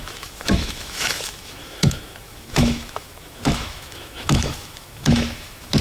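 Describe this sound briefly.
A new Viking axe chopping into a tree, a long steady run of sharp strokes, each with a short thud.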